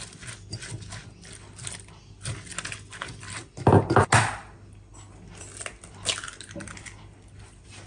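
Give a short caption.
Wooden chopsticks mixing shredded cabbage, flour and liquid in a glass bowl: light clicks of chopsticks on glass and wet rustling of the cabbage.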